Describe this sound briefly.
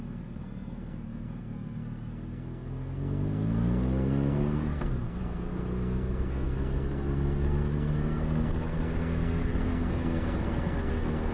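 BMW R1200RS LC's liquid-cooled boxer twin engine running at speed, its pitch stepping up and down with throttle and gear changes.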